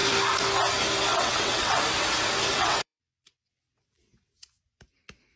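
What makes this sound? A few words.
vacuum cleaner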